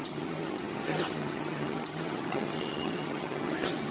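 Eating by hand from steel bowls of watered rice: two brief wet, rustling noises, about half a second in and near the end, over a steady low hum.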